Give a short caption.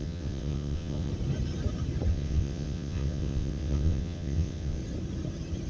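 Steady low rumble of road and engine noise inside a vehicle's cab at highway speed, about 66 mph, with a few louder low thumps from the road.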